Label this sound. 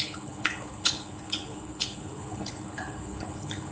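chewing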